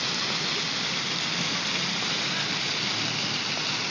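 Water from a fountain's jets splashing into its basin: a faint, steady hiss.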